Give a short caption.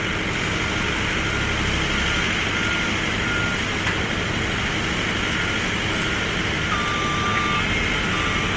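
Road rollers' engines running while compacting fresh asphalt, with a reversing alarm beeping steadily.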